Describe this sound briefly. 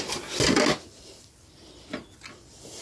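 Handling noise from a cardboard model box.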